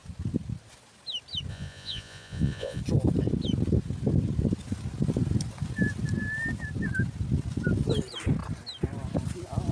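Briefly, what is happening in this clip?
Birds chirping in quick runs of short, high notes.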